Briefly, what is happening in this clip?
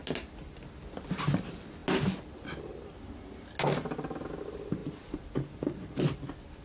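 Irregular clicks, taps and short scrapes of a small metal hand tool working at the hard plastic base and fittings of a rolling suitcase's trolley-handle mount.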